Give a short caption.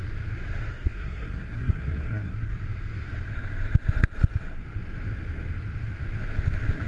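Wind rumbling over the camera's microphone during a fast ski run, with the steady hiss of edges carving groomed corduroy snow swelling and fading through the turns, and a few brief knocks.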